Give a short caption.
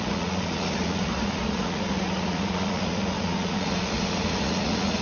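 CNC camless wire-forming machine running as it forms flat copper wire: a steady, even hum with a low drone and no distinct strokes or clicks.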